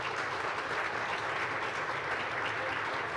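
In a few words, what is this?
applause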